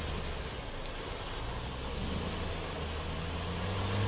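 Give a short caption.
Mahindra Thar's engine running under load as the 4x4 crawls through deep mud.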